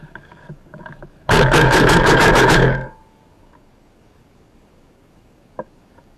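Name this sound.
airsoft gun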